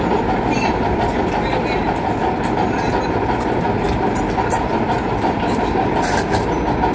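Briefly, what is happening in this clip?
Steady rumbling whoosh of a running electric fan's airflow on the phone microphone, with faint scattered clicks on top.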